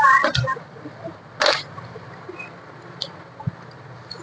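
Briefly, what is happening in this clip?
Small cardboard cube box handled and worked open by hand: scattered sharp taps and clicks of cardboard.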